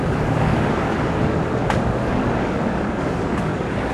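Jet ski engine running steadily out on the water, mixed with small waves washing ashore. A sharp click about two seconds in.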